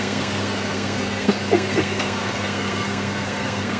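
Chicken and frozen peppers sizzling steadily in a lidded frying pan on high heat, over a low steady electrical hum.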